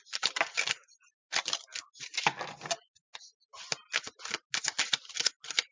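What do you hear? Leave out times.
A deck of tarot cards being shuffled by hand: runs of crisp clicking, crackling card noise in quick clusters, broken by short pauses.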